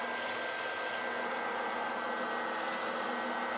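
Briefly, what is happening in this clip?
4x24 belt sander running under load as it sands wood in back-and-forth passes.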